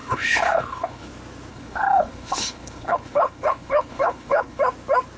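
Wild turkeys calling: two separate calls in the first two seconds, then a run of about ten short, evenly spaced notes at roughly four a second.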